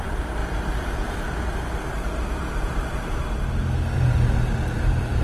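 X-Tronic 5040-XR3 hot air rework gun blowing at low speed: a steady hiss of air and fan. A low hum grows louder for a moment about three and a half seconds in.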